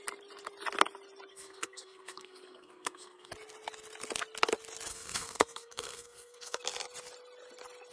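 Scissors slitting the seal along the edge of a cardboard product box, with close-up taps and clicks of fingers and blades on the box. There is a denser scratchy cutting stretch about four to six seconds in.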